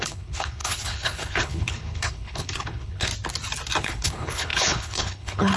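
US paper banknotes being handled and counted by hand and slid into a plastic binder envelope: a run of quick, crisp paper rustles and flicks, a little denser about four and a half to five and a half seconds in.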